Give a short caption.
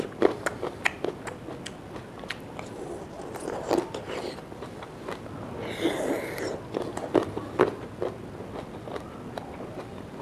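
Close-up biting and chewing of long green grapes pulled off the bunch with the teeth.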